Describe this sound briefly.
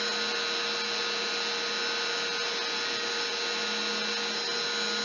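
Trim router with a single-flute upcut bit, run at its lowest speed, cutting MDF on a LowRider CNC while a dust-collection vacuum runs through the hose. It makes a steady whine, with a lower hum that comes and goes as the machine moves.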